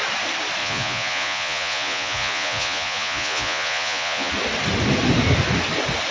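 Steady hiss of rain falling on a street. About four and a half seconds in, a low rumble swells up underneath it and then eases.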